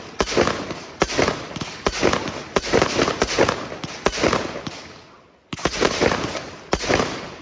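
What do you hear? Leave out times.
Aerial fireworks launching and bursting overhead.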